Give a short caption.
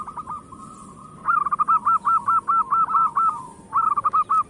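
Zebra dove (perkutut) cooing.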